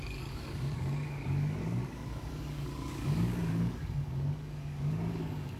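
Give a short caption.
Tuk-tuk engine running while riding in traffic, heard from the open passenger cab; its note rises and falls over and over as the vehicle speeds up and slows, over general road noise.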